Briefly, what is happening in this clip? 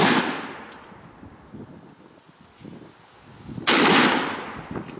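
Gunshots from a 7.5-inch-barrelled .50 Beowulf AR-style rifle.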